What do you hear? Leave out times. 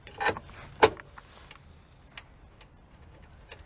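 Irregular metallic clicks and taps of hand tools and parts being handled at a car's front suspension.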